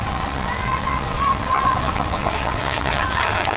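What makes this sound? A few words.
chicken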